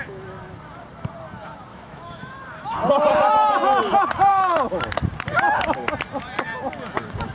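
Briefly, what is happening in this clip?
Footballers' voices shouting and cheering as a goal goes in.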